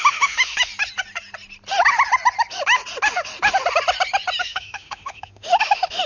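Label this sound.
cat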